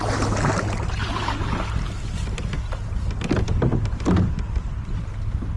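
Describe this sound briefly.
Water rushing and splashing along an Old Town kayak's hull as it moves through calm sea water, with some wind on the microphone.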